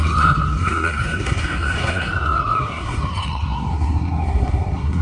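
Emergency vehicle siren wailing: the pitch sweeps up quickly, climbs slowly to a peak, falls slowly, and sweeps up again near the end, over a low steady rumble.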